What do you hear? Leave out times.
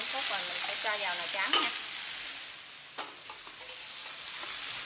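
Vegetables and mushrooms sizzling in hot oil in a frying pan while a metal spatula stirs and scrapes them.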